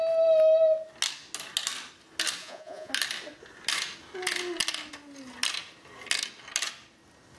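A glass marble rolling down a plastic marble run, clicking and clacking sharply as it drops through the tubes and ramps, a click or two a second, dying away near the end. At the start a voice holds one long high note, the loudest sound here.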